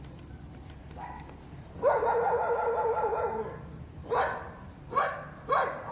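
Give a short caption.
Dog barking repeatedly, with two longer drawn-out bouts of calling.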